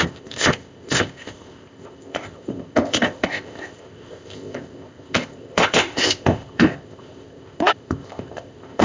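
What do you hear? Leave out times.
Kitchen prep sounds: a knife, ingredients and a stainless steel pot knocking and clinking on a wooden cutting board, in many separate sharp clicks and knocks.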